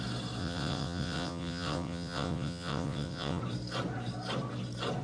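Colormaq top-loading washing machine starting its spin cycle: a steady low motor hum under a mechanical rasping that repeats roughly twice a second, with some water sound.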